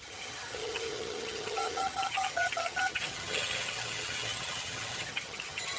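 Touch-tone telephone being dialled: a steady dial tone for about a second, then seven quick keypad beeps, then a low steady hum for about two seconds.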